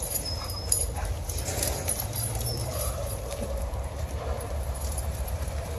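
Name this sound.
dog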